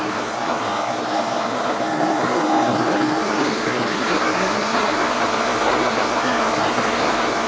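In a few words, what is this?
creek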